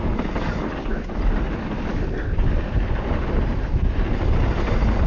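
Mountain bike riding down a dirt trail: wind buffets the helmet camera's microphone over a low rumble of the tyres, with scattered clicks and rattles from the bike.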